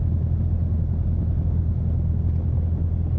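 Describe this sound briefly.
Piper Arrow's piston engine and propeller running at low taxi power, heard inside the cabin.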